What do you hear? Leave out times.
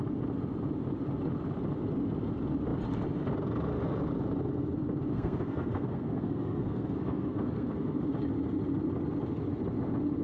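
Small motorized railcart running along rails with a steady engine and wheel noise.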